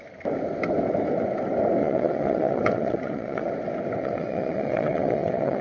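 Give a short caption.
Steady rushing noise of riding a bicycle along a city street: wind and road rumble picked up by a bike-mounted action camera, with a few light clicks.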